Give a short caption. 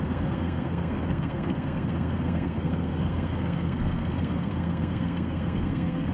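Kubota DC-105X combine harvester's diesel engine and machinery running steadily while harvesting rice.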